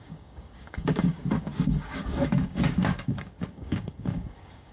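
Hollow plastic knocks and thuds as black water-line tubing is handled in a hole in a plastic reservoir lid, the lid knocking on its tub; a cluster of irregular knocks starting about a second in and stopping shortly before the end.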